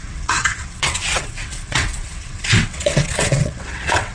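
Kitchen handling noises: a string of about eight sharp clicks, cracks and small knocks, irregularly spaced.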